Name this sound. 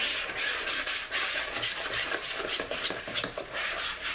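stirring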